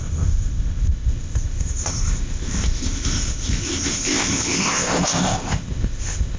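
Steady low rumble of a moving car heard inside its cabin: road and engine noise, with a few light clicks and knocks scattered through it, the sharpest a little over four and a half seconds in.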